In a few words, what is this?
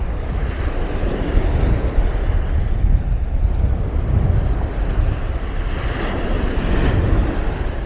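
ocean waves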